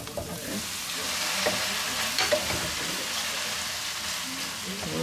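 Butter and parsley sauce sizzling in a frying pan, growing louder about half a second in as freshly boiled pasta goes into the pan, with a few light knocks from the wooden spatula stirring it.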